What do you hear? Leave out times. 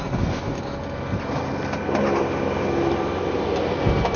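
A sailing yacht's inboard diesel engine runs with a steady hum.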